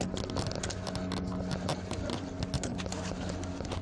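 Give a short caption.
Fishing reel being wound in against a hooked carp, with dense scraping and clicking as the rod stays bent under the fish's pull. A steady hum runs underneath.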